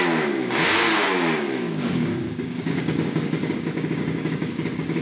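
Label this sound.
motorcycle engine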